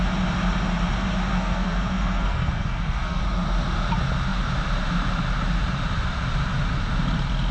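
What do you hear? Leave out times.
Cessna 177RG Cardinal's propeller engine running at low power on short final.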